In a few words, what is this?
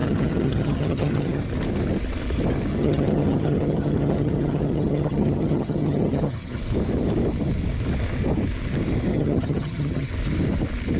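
wind noise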